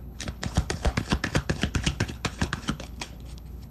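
A tarot deck being shuffled by hand: a rapid run of card clicks and flicks, many a second, stopping about three seconds in.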